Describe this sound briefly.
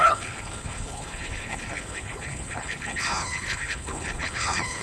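Canada geese honking: a couple of single honks early.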